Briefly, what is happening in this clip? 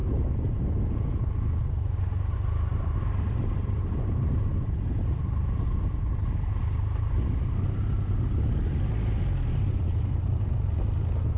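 Onboard sound of a Triumph Tiger 1200 motorcycle being ridden: its three-cylinder engine running with a steady low rumble.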